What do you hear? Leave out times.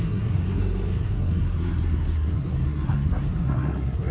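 Motorcycle engine running as the bike pulls away and rides through slow traffic.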